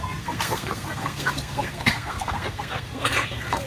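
A flock of gà nòi gamecocks and hens clucking, with scattered short calls.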